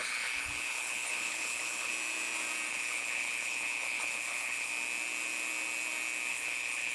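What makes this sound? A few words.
rotary tool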